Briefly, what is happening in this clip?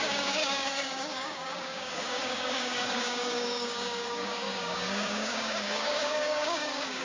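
A pack of petrol two-stroke RC racing boats in the 26–35cc class running at speed together, several engine notes at different pitches overlapping.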